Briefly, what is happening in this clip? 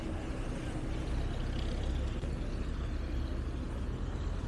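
Road traffic on a busy town road: a continuous low rumble of car and motor engines and tyres.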